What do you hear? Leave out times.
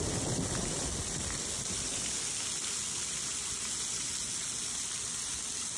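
Heavy rain pouring down steadily.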